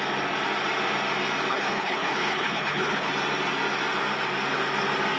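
Radio-controlled model Komatsu HD 605 dump truck running as it drives with its bed tipped up: a steady mechanical drone with no change in pitch or level.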